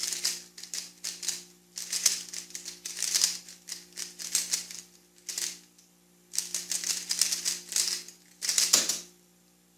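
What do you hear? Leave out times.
Guoguan Yuexiao 3x3 speedcube turned rapidly through a timed solve: bursts of fast plastic clacking and clicking with short pauses between them.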